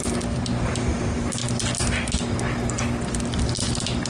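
Plastic squeeze bottle of lemon juice being squeezed again and again, giving faint, irregular crackles and squishes as the juice sputters out into a spoon.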